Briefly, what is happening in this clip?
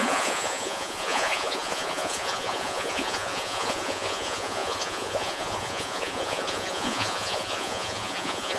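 Shallow river water flowing steadily, with the sloshing and occasional sharper splashes of a person wading knee-deep through it.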